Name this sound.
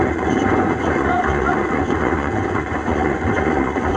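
paintball gun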